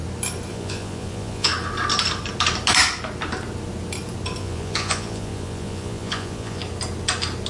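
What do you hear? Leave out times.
Irregular light metallic clicks and taps of Allen keys and bolts against the bench's metal frame as the bolts are fitted and turned by hand.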